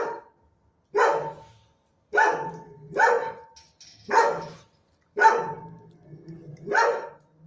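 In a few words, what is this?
dog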